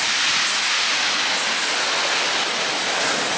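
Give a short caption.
Sea surf breaking and washing up a shingle beach, a steady loud rush of water over stones.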